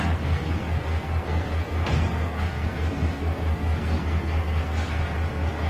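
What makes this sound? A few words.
diesel locomotive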